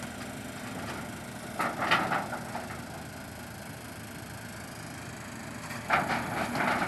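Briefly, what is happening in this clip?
Crane engine running steadily while a slung load is lowered, broken by bursts of clattering knocks and creaks.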